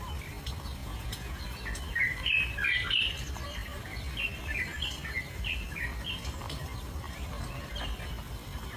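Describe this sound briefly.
Spotted dove chicks giving short, high begging chirps while the parent feeds them.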